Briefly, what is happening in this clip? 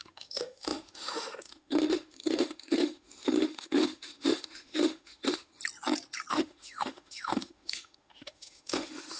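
A chunk of clear hard ice being bitten and chewed close to the microphone.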